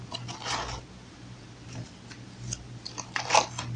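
Crumpled newspaper balls crinkling as they are pressed into place, in short scratchy bursts, loudest near the end.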